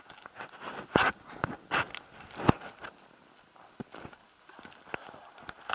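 Handling noise on a handheld camera: irregular knocks and rustles of a hand and jacket rubbing against it, with one sharp knock about two and a half seconds in and a quick run of them near the end.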